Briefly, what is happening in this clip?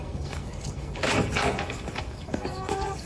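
A hen clucking in a few short calls.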